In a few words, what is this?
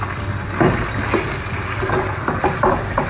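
cooking utensil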